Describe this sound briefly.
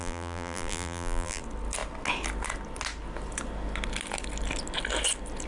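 A large crab being pulled apart by hand, its top shell prised off, giving a scattered run of sharp cracks and crunches of shell.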